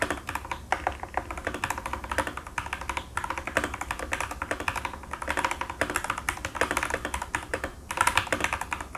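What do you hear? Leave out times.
Typing on an FL Esports FL980 mechanical keyboard with hand-lubed Gateron Pro Yellow linear switches (Krytox 205 and 105) and Cherry-profile doubleshot PBT keycaps.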